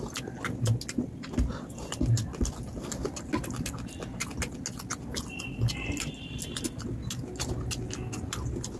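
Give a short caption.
Eating by hand from a plate of fish curry and rice: soft chewing and mouth sounds, with many small irregular clicks and taps as fingers pick at the fish and rice on the plate.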